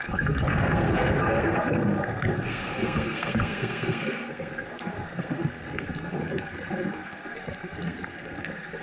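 Scuba diver's exhaled bubbles from the regulator, heard underwater: a loud gurgling rush starting about half a second in and tapering off over several seconds, with a higher hiss for a couple of seconds near the middle.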